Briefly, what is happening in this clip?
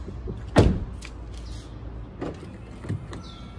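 Toyota Corolla Cross driver's door being opened as someone climbs out.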